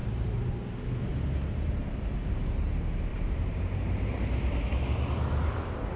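Car driving: a steady low rumble of engine and tyres on the road, with a brief swell of hiss about four and a half seconds in.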